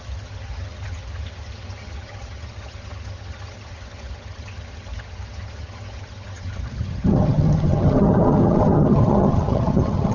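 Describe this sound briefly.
Steady rain hissing.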